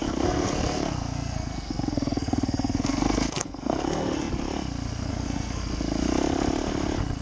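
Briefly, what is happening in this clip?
Yamaha YZ450F's single-cylinder four-stroke engine running under changing throttle as the dirt bike is ridden along a trail; the engine note rises and falls.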